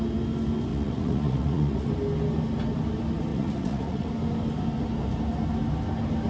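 Inside a Kawasaki C151 MRT train running out of a station onto the viaduct: a steady rumble of wheels on rail, with a steady low hum running through it.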